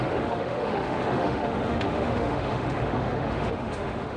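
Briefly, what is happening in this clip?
Wind rushing over the microphone and seawater washing against the hull of a small open boat, with a few sharp knocks.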